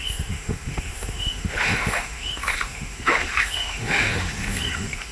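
Water swishing and splashing in a shallow river in several separate bursts, over night insects chirping steadily about twice a second.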